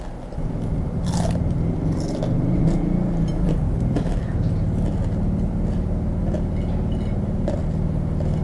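Close-up chewing of crisp fried grasshoppers, with several sharp crunches, over a low steady rumble that comes in about half a second in and stops near the end.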